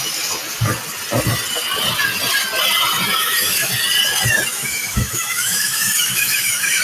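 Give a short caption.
Toy train rolling along plastic track, its wheels giving a wavering squeal with light rattling knocks.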